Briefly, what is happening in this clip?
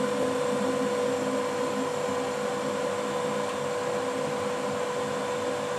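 Blown film extrusion line running: a steady machine whine at a constant pitch over a rush of air, from the die's air ring blower and the extruder drive.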